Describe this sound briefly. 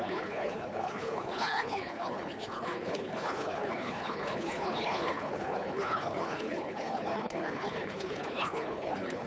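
Many people talking at once: a steady babble of overlapping voices with no single speaker standing out.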